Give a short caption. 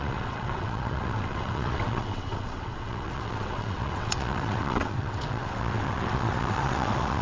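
Steady low rumble of road traffic heard from a moving bicycle, with a couple of brief sharp clicks.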